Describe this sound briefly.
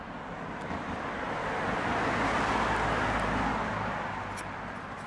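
Road traffic passing close by.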